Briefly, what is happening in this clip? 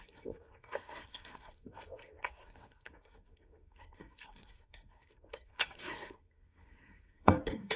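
Eating sounds up close: biting and chewing food in irregular bursts, with chopsticks clinking against a plate.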